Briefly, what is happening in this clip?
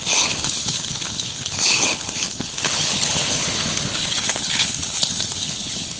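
Skewered anchovies sizzling over hot wood embers as they start to cook, with the wood fire crackling now and then.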